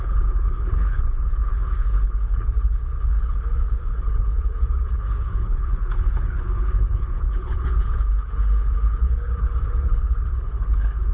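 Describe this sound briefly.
Airflow buffeting a camera mounted on a hang glider's wing during flight: a loud, steady low rumble with a steady higher whistling tone running through it.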